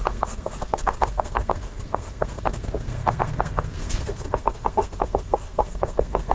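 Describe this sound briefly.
Chalk writing on a blackboard: quick runs of taps and short scratches as letters are chalked, in several bursts separated by brief pauses.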